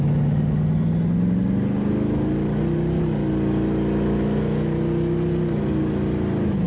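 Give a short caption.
Twin-turbo, carbureted Chevy S10 engine heard from inside the cab under acceleration.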